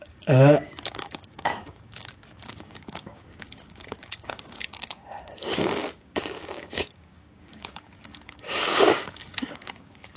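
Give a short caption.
Close-miked mukbang eating: crunching and chewing with many sharp crackling clicks and the rustle of a paper wrapper.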